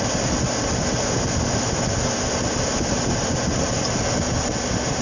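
Chevrolet Tahoe / GMC Yukon V8 idling at a standstill with the air conditioning on: a steady hum under a constant hiss of air.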